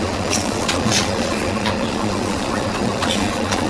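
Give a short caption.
Steady low electrical hum and hiss of an old camcorder recording in a small room.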